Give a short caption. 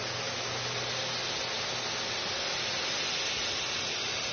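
Steady rushing noise of jet engines and airflow heard from inside the Su-30 fighter, even throughout, with a faint low hum fading in and out beneath it.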